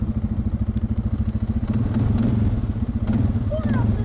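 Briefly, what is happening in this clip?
An ATV engine running hard as it is ridden over snow, its pitch rising and falling as the throttle is worked.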